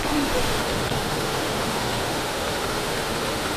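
Rava-coated breadfruit pieces deep-frying in hot coconut oil: a steady sizzle with scattered small crackles.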